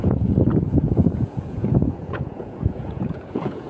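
Wind buffeting the microphone over choppy sea water, an uneven low rumble that swells and dips in gusts.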